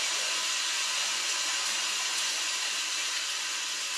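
Kitchen faucet running in a steady stream, the water splashing onto a silicone oven mitt held under the tap in the sink as the mitt is washed.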